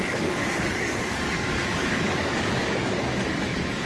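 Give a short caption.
Freight wagons loaded with steel pipes rolling past close by, their wheels clacking and rumbling on the rails.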